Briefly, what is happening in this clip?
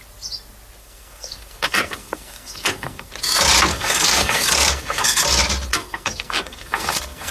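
Starting handle cranking a 1902 Wolseley's engine on half compression.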